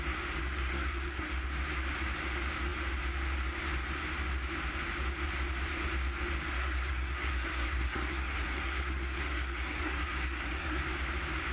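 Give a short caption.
Light propeller aircraft in level flight: the engine and propeller drone steadily, mixed with a steady rush of air over the outside-mounted camera.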